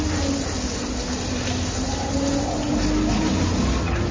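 Garden hose spraying a steady stream of water onto wet paving tiles.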